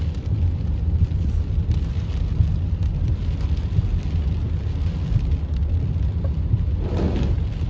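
Heavy rain hitting a moving car's windshield and roof, heard inside the cabin, with scattered ticks of drops over a steady low rumble of the car on the wet road. A brief swell of noise comes about six and a half seconds in.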